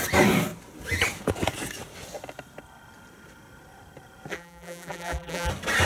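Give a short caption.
A cat scratching and pawing at the thin nylon fabric of a pop-up kids' tent, making a few irregular rustling scrapes.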